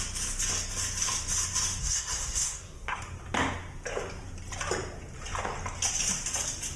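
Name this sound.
scrub brush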